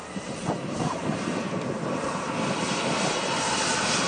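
Small gas turbine of a radio-controlled model jet running at power for its takeoff roll, a steady jet hiss that grows stronger near the end.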